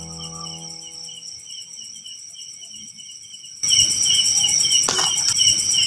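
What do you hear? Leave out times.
Night insects chirping in a steady, pulsing high trill.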